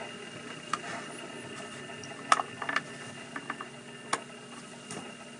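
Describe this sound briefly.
Lego bricks and plates clicking and tapping as they are pressed and handled: an irregular scatter of sharp plastic clicks.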